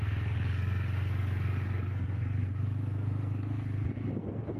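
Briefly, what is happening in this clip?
Motorcycle engine running at a steady cruising speed while riding, a low steady drone with a rushing hiss of wind and road noise over it.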